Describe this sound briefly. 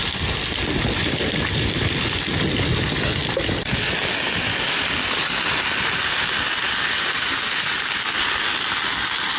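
Beef steaks frying in a skillet over an open wood fire, a steady crackling sizzle.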